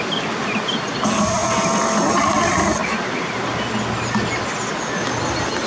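Red deer stag roaring: one call about two seconds long, starting about a second in.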